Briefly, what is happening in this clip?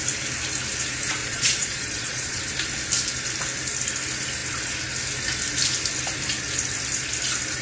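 Tap running steadily into a sink as face and neck are rinsed by hand, with a few brief splashes.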